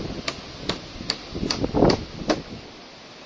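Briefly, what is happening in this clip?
Hammer driving a nail into a wooden roof batten.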